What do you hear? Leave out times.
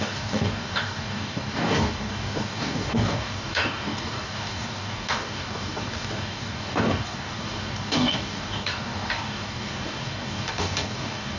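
Kitchen clatter.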